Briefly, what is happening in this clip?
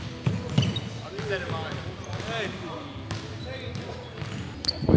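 Basketball game on an indoor hardwood court: sneakers squeaking in short high chirps and a ball bouncing.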